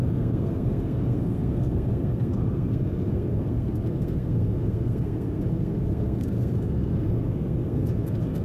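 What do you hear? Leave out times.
Steady cabin noise inside an Airbus A330-300 in flight: a low, even rumble of the jet engines and the air rushing past the fuselage.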